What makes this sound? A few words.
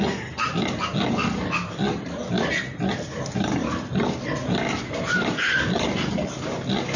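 pig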